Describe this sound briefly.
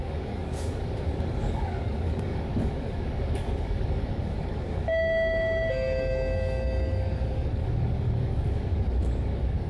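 MAN A95 Euro 5 double-decker bus under way, heard from inside: steady engine and road rumble.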